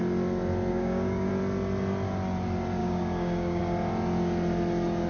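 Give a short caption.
Off-road 4x4's engine running at steady raised revs.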